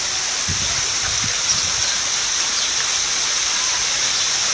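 Steady, high-pitched outdoor hiss that stays unchanged throughout.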